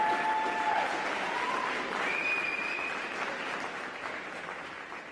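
Audience applauding and cheering, with a few whoops and a whistle in the first seconds, the applause dying away toward the end.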